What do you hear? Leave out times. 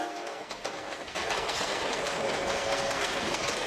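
Passenger train coaches rolling past with wheels clattering over the rails.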